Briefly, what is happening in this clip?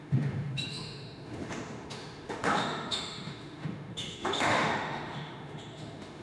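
Squash rally on a glass court.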